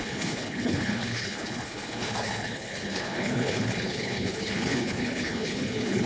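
Battery-powered Thomas toy train running along plastic track, a steady whirring with no distinct knocks.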